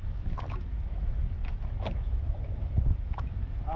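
Wind buffeting the microphone on a small open boat: a steady low rumble with a few scattered sharp clicks and knocks.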